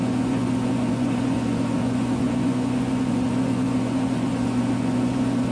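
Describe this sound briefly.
Steady low hum with a faint hiss: room tone, with no distinct sounds.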